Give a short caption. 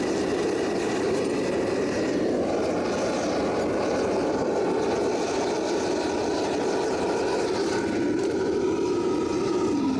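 Diesel-fired foundry furnace burner running, a steady roar of flame driven by its combustion-air blower.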